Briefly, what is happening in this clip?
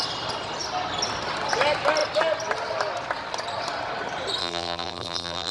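Basketballs bouncing on a hardwood-style court with a steady babble of players' and spectators' voices echoing in a large indoor hall, and brief high sneaker squeaks now and then.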